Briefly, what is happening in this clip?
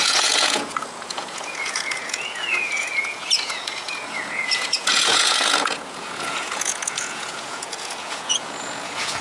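Wooden automaton mechanism of gears and cams being run: a stream of irregular wooden clicks and ticks.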